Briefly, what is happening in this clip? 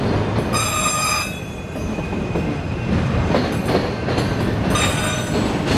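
Autorack freight cars rolling past close by, a steady rumble of wheels on rail.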